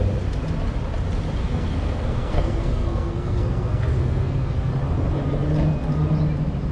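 Steady low rumble of road and wind noise while riding an electric kickboard (stand-up electric scooter) along a city street in traffic. A low hum grows stronger about two thirds of the way through.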